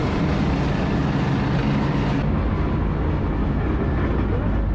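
Tank engine running loudly with track and running-gear clatter as the tank drives. About two and a half seconds in the sound turns duller and more muffled, as heard from inside the driver's compartment.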